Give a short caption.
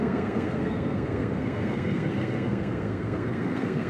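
Yellow engineering train approaching and passing at close range.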